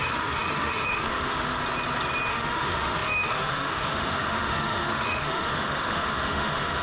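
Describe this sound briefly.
An Orion V transit bus's diesel engine and drivetrain, heard on board while it drives. A whine rises and falls in pitch as it accelerates through the gears, holds steady.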